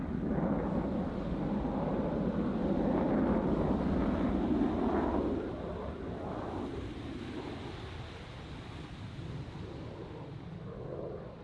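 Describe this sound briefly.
Eurofighter Typhoon's twin jet engines in afterburner, a broad jet roar that swells and fades in several waves as the fighter manoeuvres.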